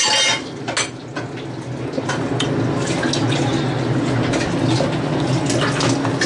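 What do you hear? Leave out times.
Kitchen clatter: dishes and cutlery clinking and knocking now and then.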